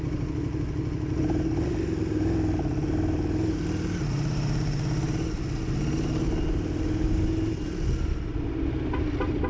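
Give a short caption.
KTM 1290 Super Duke R's V-twin engine running at low revs, its pitch wavering with the throttle.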